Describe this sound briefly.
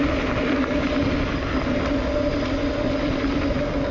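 Mountain bike rolling along a dirt trail, its tyres crunching over dirt and gravel with scattered knocks and rattles from the bike.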